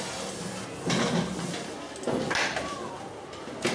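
Eraser rubbing across a whiteboard in a short burst of strokes. A sharp knock comes just past halfway and a smaller click near the end.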